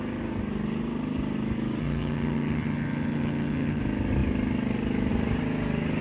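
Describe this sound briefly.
Petrol walk-behind rotary lawn mower running steadily as it is pushed across the grass cutting, its engine note wavering slightly up and down.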